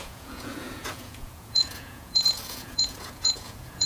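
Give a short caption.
Radio-control transmitter beeping as its settings are stepped through on the menu.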